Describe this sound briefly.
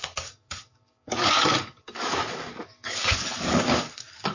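Broom sweeping across a ceramic tile floor: a series of brushing strokes of uneven length.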